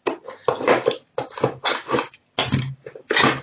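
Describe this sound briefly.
Trading-card packaging being opened and handled by hand: a rapid, irregular run of short crinkles, crackles and clicks.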